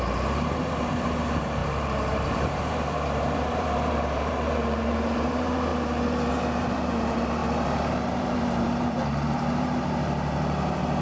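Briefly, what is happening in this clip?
John Deere 8400 tractor's six-cylinder turbo diesel running steadily.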